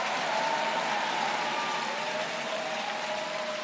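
Steady velodrome ambience from the race broadcast: a hiss of crowd noise and track bikes whirring on the boards, with a few faint tones that slowly fall in pitch.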